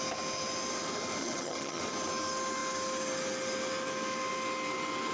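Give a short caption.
An air blower on a diesel heater's exhaust heat exchanger runs with a steady whir and a constant hum. The diesel heater runs alongside it.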